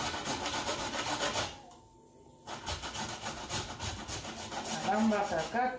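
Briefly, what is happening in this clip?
A knife blade scraping raw goat meat in a stainless steel pot, in quick repeated strokes.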